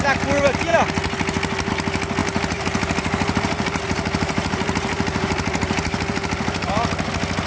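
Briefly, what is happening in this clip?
Tobata Yanmar TC 10 walking tractor's single-cylinder diesel engine running steadily under way on a dirt road.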